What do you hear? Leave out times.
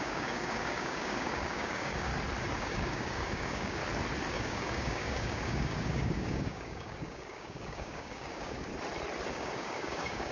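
Floodwater rushing along streets in torrential rain: a loud, steady rush of water.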